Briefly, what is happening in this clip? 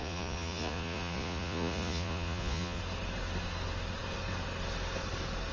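Wood lathe running steadily while a hand-held turning chisel scrapes and cuts a spinning wooden charpai leg, with a few sharp knocks.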